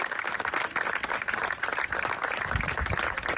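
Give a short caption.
Wedding guests applauding: many people clapping steadily.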